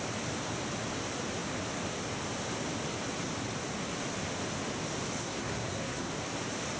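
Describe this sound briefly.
Whitewater rapids of a mountain river rushing through a limestone gorge.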